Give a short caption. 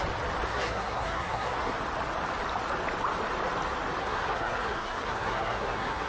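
Steady sewer water ambience.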